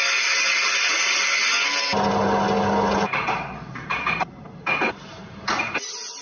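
A drill press boring into a wooden wheel with a Forstner bit, a bright steady cutting hiss, followed by a steady motor hum and a few choppy cuts. From about six seconds in, a small high-speed handheld rotary tool cuts grooves into wood.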